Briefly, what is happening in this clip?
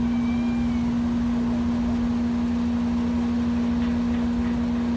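Barge's machinery running with a steady, unchanging hum over a low rumble, with two short knocks late on.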